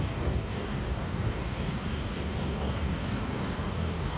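Steady low rumble of city traffic on the expressway and streets below, with no separate events standing out.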